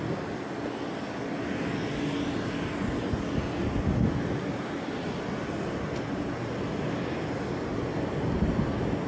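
Boeing 747-400's four turbofan engines running at low taxi power as the jet turns on the airfield: a steady engine rumble and hiss. There is a short louder thump about halfway through.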